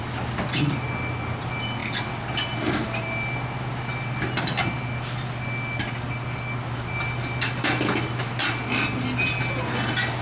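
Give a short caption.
Kobelco hydraulic excavator's diesel engine running steadily as its steel crawler tracks clank and knock over the rails.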